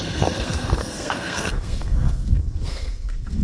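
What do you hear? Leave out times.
Wind buffeting the action-camera microphone, with the scrape and crunch of touring skis moving over snow.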